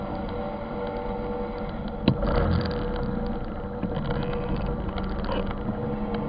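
Motorcycle engine running steadily as the bike rolls and slows, heard as a low hum with rushing wind, and a single sharp knock a little past two seconds in.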